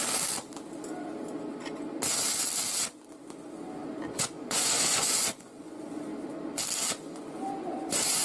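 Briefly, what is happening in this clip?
Stick (arc) welding.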